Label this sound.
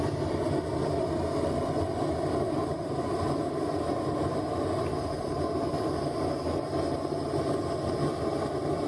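gas torch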